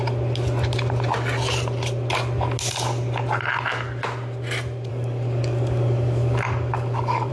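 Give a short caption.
Plastic pieces of a toy Play-Doh noodle maker clicking and knocking as the dough is pressed through it and handled, in scattered taps throughout, over a steady low hum.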